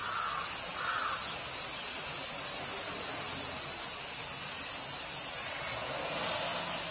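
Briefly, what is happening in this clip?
Steady, high-pitched chorus of insects.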